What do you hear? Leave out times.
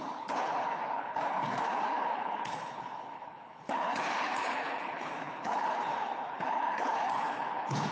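Racquetball rally.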